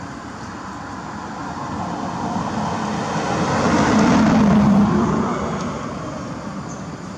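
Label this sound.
road vehicle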